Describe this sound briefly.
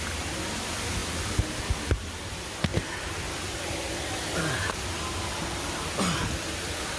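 Steady rush of running water, with scattered sharp knocks.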